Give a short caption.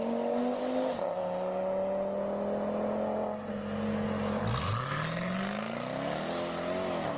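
Several sports cars accelerating hard one after another on a wet road, each engine climbing in pitch and dropping back at every upshift, over the hiss of tyres through water.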